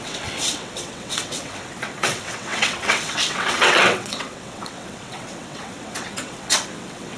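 Chinese Shar Pei chewing at a snack in a plastic bag, the bag crinkling under its mouth and paws: scattered small crackles and clicks, busiest in the first half, with the loudest about three and a half seconds in.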